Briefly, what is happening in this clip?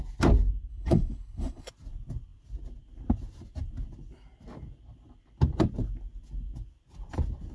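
Plastic dashboard trim on a Ford F-150 being pressed back into place by hand: scattered clicks and light knocks.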